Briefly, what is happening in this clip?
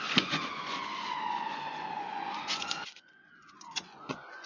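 An emergency-vehicle siren wailing.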